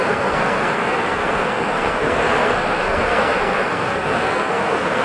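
Steady rush of a shallow creek pouring over low rock ledges in a small cascade.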